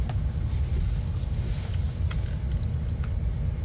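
Steady low rumble of a car's cabin, with a few faint soft clicks of someone chewing a fry.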